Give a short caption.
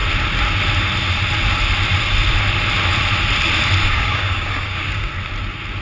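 Edges hissing and scraping on packed snow during a downhill run, with wind rumbling on the action-camera microphone.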